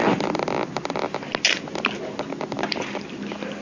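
Lego train parts being handled and connected: faint plastic rustling and a few small clicks, the sharpest about one and a half seconds in.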